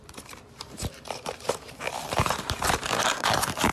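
Crinkling and crackling of a plastic blind-bag wrapper being handled and opened, with irregular small clicks; sparse at first, busier after about a second.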